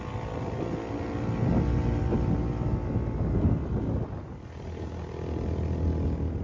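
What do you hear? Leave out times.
Motorbike engine running as it is ridden.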